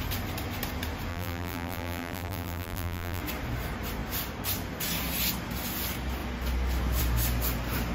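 Wide flat brush sweeping a thin oil glaze across a stretched canvas: faint, irregular scratchy strokes over a low steady hum.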